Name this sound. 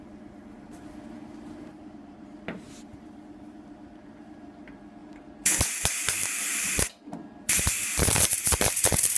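welder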